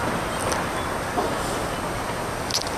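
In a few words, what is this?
sniff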